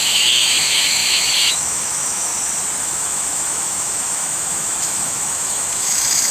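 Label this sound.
toy gearbox motor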